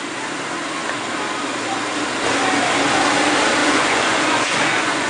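Hot oil sizzling in a large wok of frying chicken, a steady hiss that grows louder about halfway through.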